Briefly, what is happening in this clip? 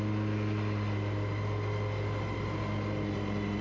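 Riding lawn mower engine running steadily at mowing speed, with an even drone and no change in pace.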